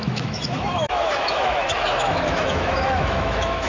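Live basketball game sound on an arena hardwood court: a ball bouncing and sneakers squeaking over a steady crowd murmur. The sound changes abruptly about half a second in.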